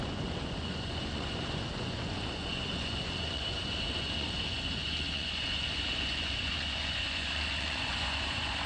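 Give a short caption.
Airborne XT-912 trike's Rotax 912 flat-four engine and pusher propeller running, with wind buffeting the microphone in gusts.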